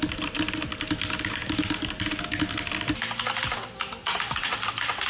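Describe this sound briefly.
Typing sample on an ASUS ROG Falchion's Cherry MX mechanical switches: a quick, continuous run of key clacks.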